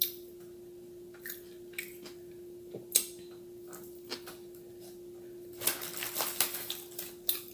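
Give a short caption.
Close-mic chewing and biting of a triple meat hamburger.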